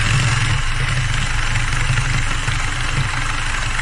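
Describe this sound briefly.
Electric hand mixer running steadily at full speed, its beaters whipping dissolved jelly into a soufflé foam, with a plastic bag over the mixer and bowl.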